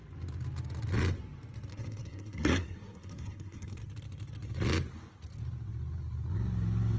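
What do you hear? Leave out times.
Mega truck's big engine revving hard in repeated throttle bursts, the pitch climbing with each stab of the gas.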